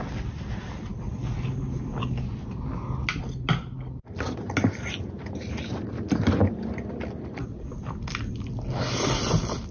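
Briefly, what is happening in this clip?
Close-miked eating: a person chewing and biting food.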